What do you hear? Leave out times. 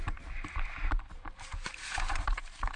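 A skier tumbling through deep snow in a crash, picked up by a camera worn on the body.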